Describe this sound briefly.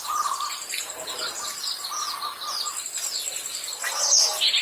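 Birds chirping and calling all around.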